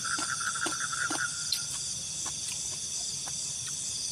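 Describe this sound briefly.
Night insect chorus of crickets and other insects calling steadily and high-pitched.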